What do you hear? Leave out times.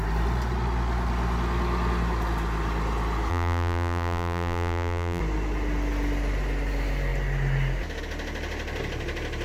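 Diesel engine of a wheel loader running under load as it lifts and carries a pickup bed on its forks.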